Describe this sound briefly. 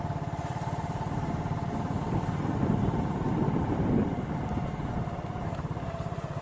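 Vehicle engine running steadily while driving along a road, with low road and wind rumble.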